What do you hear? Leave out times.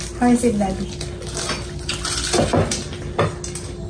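Plates and cutlery clinking and clattering at a meal table.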